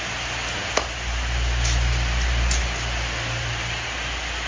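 A click, then a small 340 W electric power tool motor runs unloaded with a low hum for about two seconds and winds down. The tool is missing its rotating head.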